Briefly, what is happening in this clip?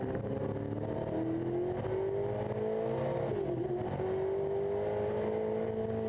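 1973 Ford XA Falcon coupe race car's engine, heard from inside the cabin, pulling hard on track.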